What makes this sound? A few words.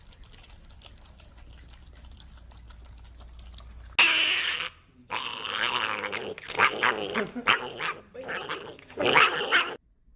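pig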